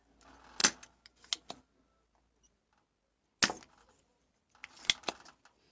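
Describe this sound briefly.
Spring-loaded desoldering pump firing over and over.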